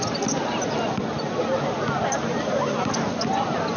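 A basketball bouncing on an outdoor hard court: a few sharp thuds, the loudest a little past a second in, over steady crowd chatter.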